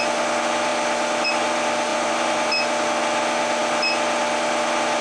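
LH-15a induction heater running steadily while heating a cold 3/4-inch steel bar in a five-loop copper coil, giving a steady electrical hum. A short high beep repeats evenly, a little over a second apart.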